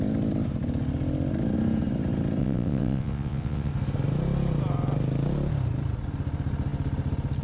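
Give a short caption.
Dirt bike engines idling steadily.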